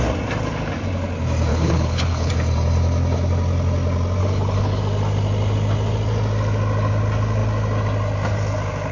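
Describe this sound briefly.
Old JCB 3DX backhoe loader's diesel engine running under load as the machine works earth, its speed stepping up and down several times.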